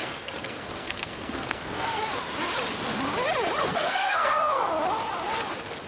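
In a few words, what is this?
wind and snow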